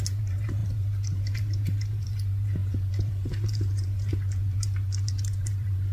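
Pet chipmunk cracking and nibbling seeds: faint, irregular little clicks as it works the husks with its teeth, over a constant low electrical hum.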